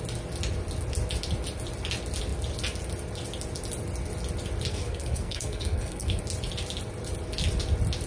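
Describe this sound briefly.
Steady rain falling, with many sharp drops and drips close by over a low rumble and a faint steady hum.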